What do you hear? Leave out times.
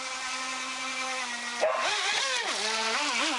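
Radio-controlled boat's motor whining, its pitch rising and falling with the throttle and at times holding steady, over the rush of a shallow stream. A few sharp knocks come between.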